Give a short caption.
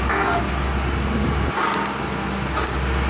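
Caterpillar 320CL long-reach excavator's diesel engine running under hydraulic load while digging.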